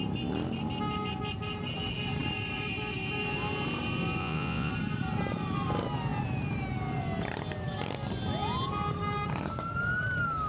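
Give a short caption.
Harley-Davidson V-twin motorcycle engines rumble as a stream of bikes rides past.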